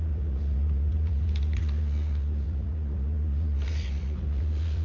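A steady low hum throughout, with a few faint light taps and rustles from a dial bore gauge being handled in an aluminium block's cylinder bore.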